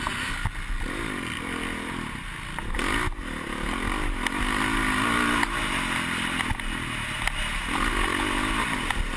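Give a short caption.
Motocross dirt bike engine ridden hard, close up, its pitch rising and falling again and again as the rider opens and closes the throttle. Constant rushing noise and clatter run underneath.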